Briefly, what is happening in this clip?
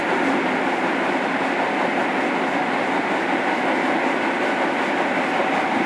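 Steady running noise heard inside a JR Kyushu 103-series electric motor car (MoHa 102-1506) on the move in a subway tunnel. Wheels rumble on the rails, with a faint hum from the MT55 traction motors.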